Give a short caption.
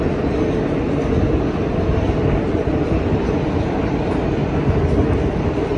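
Kawasaki R160B subway car with Siemens propulsion running at steady speed, heard from inside the car: an even rumble of wheels and motors.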